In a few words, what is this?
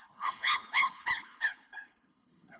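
dog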